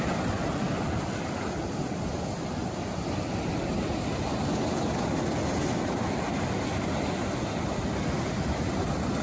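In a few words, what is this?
ocean waves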